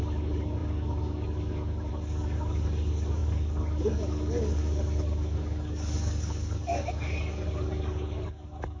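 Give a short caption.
A boat's engine running steadily: a deep rumble with a steady hum above it, over wind and water noise.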